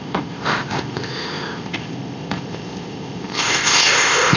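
Handling noise close to the phone's microphone: a few soft clicks, then, near the end, a louder rustle lasting about a second with one sharp click in it and a dull thump just after.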